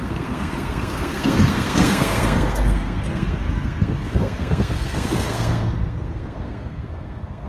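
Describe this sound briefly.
Road traffic passing close by.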